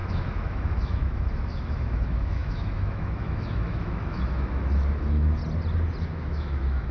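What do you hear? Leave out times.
Outdoor plaza ambience: a steady, uneven low rumble with many faint short high ticks scattered through it.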